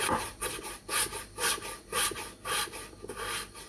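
Kitchen knife slicing a peeled potato into thin pieces on a wooden cutting board: the blade knocks on the board at a steady pace of about two strokes a second, the first stroke the loudest.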